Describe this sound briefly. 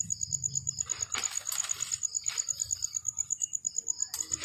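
A high, rapidly pulsing insect chirp, such as a cricket, goes on steadily.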